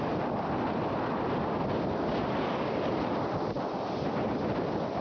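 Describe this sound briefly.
Strong wind buffeting the microphone over the rush of waves breaking along the hull of a sailboat under sail in rough seas. A loud, steady rush with no letup.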